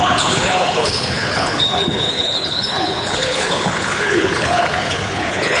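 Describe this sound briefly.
Live basketball game in a gym: a ball bouncing on the hardwood floor, short high sneaker squeaks, and indistinct calls from players and onlookers, all echoing in the large hall.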